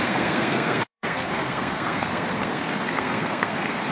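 Steady rushing of a rain-swollen creek running high in flood, broken by a short cut-out about a second in.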